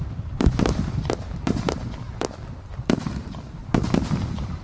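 Aerial firework shells bursting in quick, uneven succession, about ten sharp bangs over a continuous low rumble of echoing reports.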